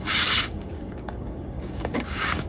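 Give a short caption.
Stitching thread pulled hard through the awl holes while hand-sewing the welt of a leather boot: two short hissing zips.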